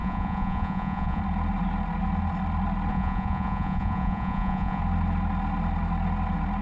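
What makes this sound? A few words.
motorcycle engine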